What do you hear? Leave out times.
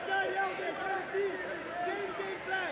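Many voices talking and shouting over one another, a continuous jumble of coaches calling to the grapplers and spectators in the crowd.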